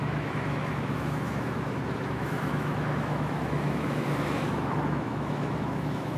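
Wind on the microphone over the steady low hum of a small motorboat's outboard motor, the wind swelling a little about halfway through.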